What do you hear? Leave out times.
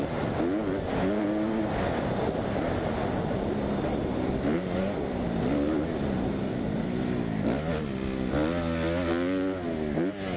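Dirt bike engine heard from on board while riding a motocross track, revving up and down again and again as the throttle is opened and closed.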